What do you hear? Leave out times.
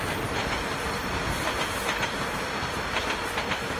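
TTC subway train running past on surface track.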